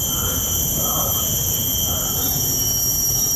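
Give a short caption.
Steady, high-pitched drone of tropical forest insects, several shrill tones held together without a break.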